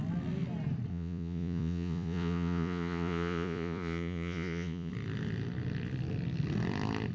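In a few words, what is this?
motorcycle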